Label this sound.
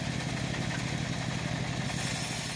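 bandsaw mill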